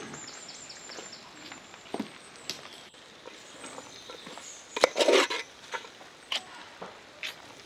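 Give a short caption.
A metal spatula stirring chopped jackfruit in a steel pot over a wood fire, scraping and knocking against the pot with small clicks.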